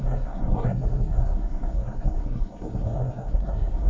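Car driving along a highway, heard from inside the cabin: a steady low rumble of road and engine noise.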